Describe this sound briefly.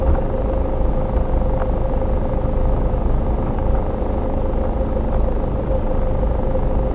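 Steady low hum of a car idling, heard from inside the cabin.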